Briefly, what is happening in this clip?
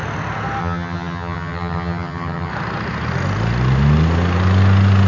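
Land Rover Discovery's engine running at low revs as it crawls off-road.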